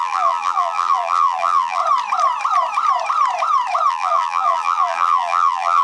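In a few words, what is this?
siren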